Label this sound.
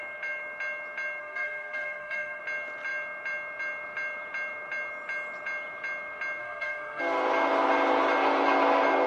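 crossing bell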